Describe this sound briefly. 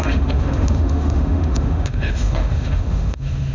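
Steady road and engine rumble inside a moving car's cabin.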